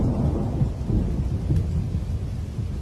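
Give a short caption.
Thunder rumbling in long rolling waves over steady rain, during a night thunderstorm.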